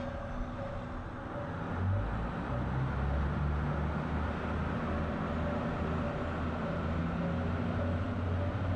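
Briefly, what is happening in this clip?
A JR Central KiHa 25 diesel railcar arrives at a station.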